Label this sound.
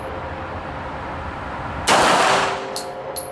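pistol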